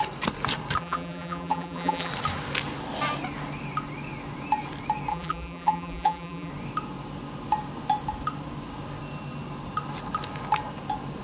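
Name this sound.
insects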